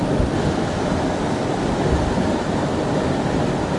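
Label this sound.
spillway water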